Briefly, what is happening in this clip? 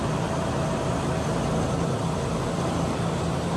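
Steady engine noise from a Terex Bid-Well bridge-deck concrete paver running as it finishes the deck, with a constant low hum.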